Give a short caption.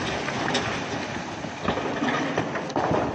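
Rock and soil pushed off a clifftop by an excavator, pouring down the rock face into water: a loud, continuous clatter of falling rubble with many sharp knocks.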